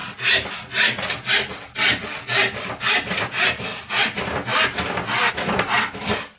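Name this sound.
handsaw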